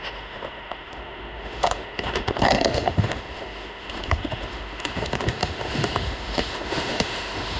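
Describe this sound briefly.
Footsteps pushing through dense forest undergrowth, with dry twigs and brush cracking and snapping at irregular moments.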